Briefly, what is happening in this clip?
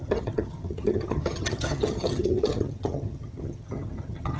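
Feral pigeons pecking seed from a bowl on a window ledge: faint, irregular tapping and pattering of beaks and feet, heard through the window glass.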